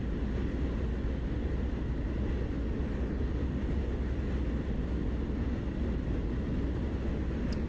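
Steady rumble of wind buffeting the microphone over the engine and road noise of a Honda PCX 160 scooter cruising at about 115 km/h.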